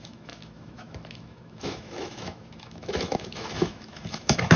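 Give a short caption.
Shipping package being handled.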